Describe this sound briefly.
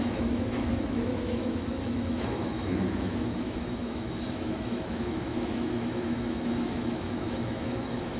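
Steady din of machinery running in a machine shop: a continuous low hum and drone with a thin, constant high whine above it.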